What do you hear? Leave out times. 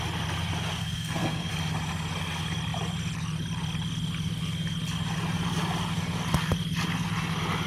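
Water sloshing and splashing in short bursts as hands and bamboo plunge baskets work the shallow water of a flooded grassy field.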